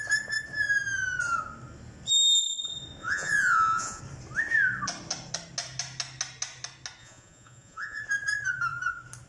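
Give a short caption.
Indian ringneck parakeet whistling.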